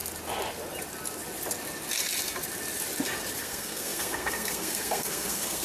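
Long-stored rusty passenger coaches rolling slowly on the rails: a steady crackling, grinding noise from the wheels and running gear, with scattered clicks and knocks. One wheel is apparently not turning, first taken for a frozen wheel and then found to have its brake on.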